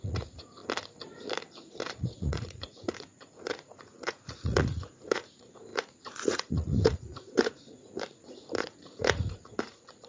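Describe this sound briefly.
Raw basmati rice grains being chewed: a dense run of sharp crunches and cracks with low thuds among them.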